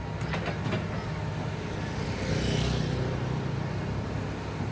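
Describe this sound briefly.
Komatsu PC200 hydraulic excavator's diesel engine running steadily while it digs.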